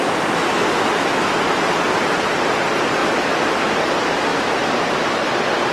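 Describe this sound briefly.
A shallow river rushing over a rocky bed below, a steady, even rush of water.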